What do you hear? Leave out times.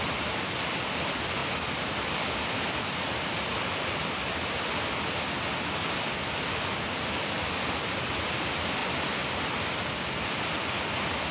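Waterfall and white-water creek rushing loudly and steadily, a constant roar of falling water with no change.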